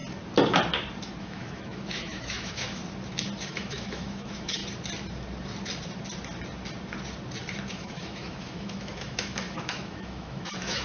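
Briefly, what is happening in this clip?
Scissors snipping through sheets of paper, with paper rustling and crinkling as it is turned and handled.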